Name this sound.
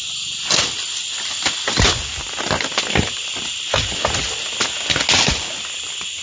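insects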